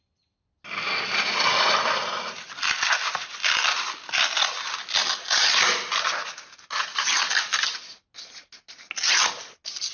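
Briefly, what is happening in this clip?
Sandpaper rubbing by hand over the rusty, engraved metal cover of an old gas lighter. It starts in irregular strokes with short pauses.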